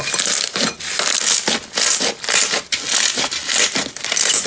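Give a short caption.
Hands pressing and squishing slime: a dense run of loud crackling and crunching pops.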